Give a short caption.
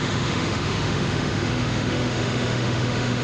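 Truck's diesel engine running steadily under way, heard from inside the cab as a constant low hum, with road and wind noise over it.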